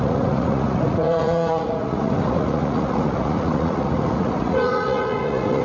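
A vehicle horn sounds twice, a short blast about a second in and a longer one about four and a half seconds in, each several pitches held together, over the steady running of bus engines and traffic.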